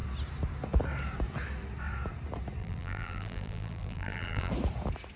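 A crow cawing about five times in short calls, over a steady low rumble.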